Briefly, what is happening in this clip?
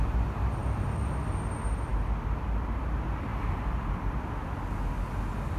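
Steady noise of dense car traffic on a multi-lane expressway: tyres and engines of many passing cars blend into a continuous hiss over a low rumble.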